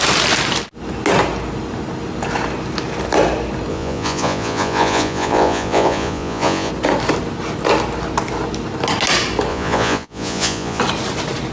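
A cardboard box being opened: scissors snipping and scraping along the packing tape, with irregular clicks and rustles of cardboard and plastic being handled.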